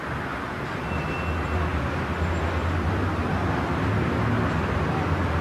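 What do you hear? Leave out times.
City street traffic noise, steady and gradually growing louder.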